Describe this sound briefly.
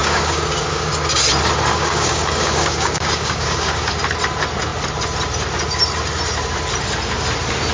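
Heavy earthmoving machine's diesel engine running steadily.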